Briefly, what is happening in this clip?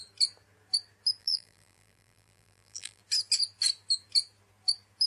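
Rat squeaking.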